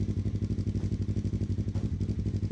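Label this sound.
UTV exhaust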